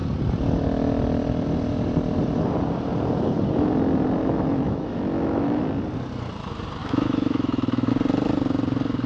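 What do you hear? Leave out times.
KTM enduro motorcycle's single-cylinder engine running under way on a gravel track, its pitch rising and falling repeatedly as the throttle is opened and closed, over steady wind and tyre noise with occasional gravel clatter.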